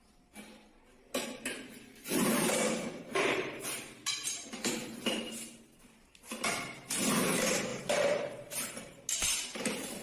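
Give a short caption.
Manual rail tile cutter scoring and snapping strips off a vitrified tile.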